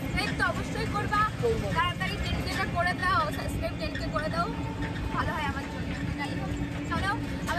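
Voices talking over the steady rumble of a moving open-sided rickshaw, heard from the passenger seat, with a faint steady hum underneath.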